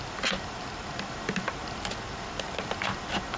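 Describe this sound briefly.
Irregular hard-plastic clicks and short scrapes as a Makita 18V lithium-ion battery pack is slid back along the battery rails of a Makita cordless cleaner, its lock release button held down. A few of the clicks are louder.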